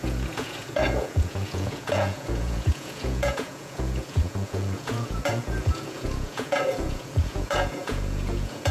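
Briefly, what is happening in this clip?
Plastic spatula scraping freshly toasted hulled pumpkin seeds out of a nonstick frying pan, with the dry rattle of the seeds spilling into a small pot: quick, uneven scrapes and clicks.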